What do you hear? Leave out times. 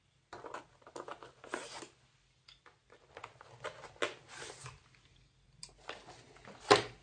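Wooden colour pencils being pulled from the elastic loops of a fabric pencil case and clicking together in a hand. The clicking and rustling comes in four short bouts.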